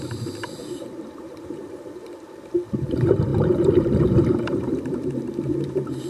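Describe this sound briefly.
Scuba diver breathing through a regulator underwater: a short hiss on each inhale.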